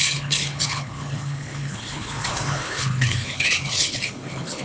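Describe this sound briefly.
Metal spatula scraping and clinking against a steel wok as a chili-and-garlic seasoning paste is stir-fried until fragrant, in quick irregular strokes.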